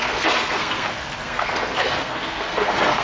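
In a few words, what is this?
boat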